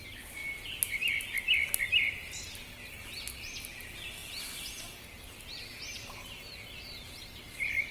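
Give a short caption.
Wild forest birds calling.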